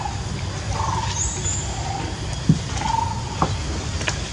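Outdoor ambience: short animal calls repeat about once a second over a steady low rumble, with two light knocks in the second half.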